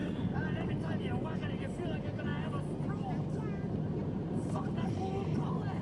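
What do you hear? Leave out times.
Voices from a stand-up comedy recording, over a steady car rumble while driving.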